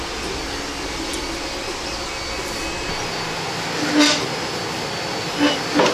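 Steady background hum with a low rumble that drops away about halfway through, then three short knocks near the end.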